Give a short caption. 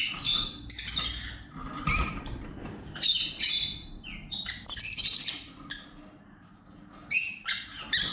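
Peach-faced lovebirds giving loud, shrill chirping calls in quick clusters, with short pauses between the runs.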